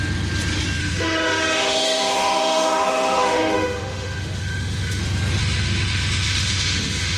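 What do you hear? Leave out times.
CN diesel freight locomotives hauling an ore train, with a steady low engine rumble.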